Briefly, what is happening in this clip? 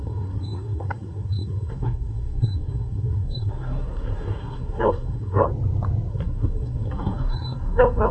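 Boat outboard engines idling with a steady low rumble.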